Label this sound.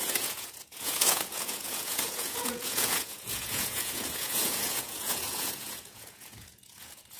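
plastic bag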